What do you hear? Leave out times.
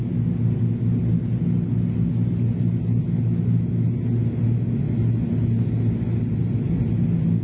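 Steady drone of a turboprop airliner's engine and propeller heard inside the passenger cabin on final approach to landing: a loud low hum with several fixed tones that does not change.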